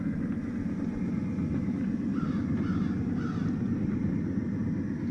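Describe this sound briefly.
A crow cawing in three runs of three or four calls.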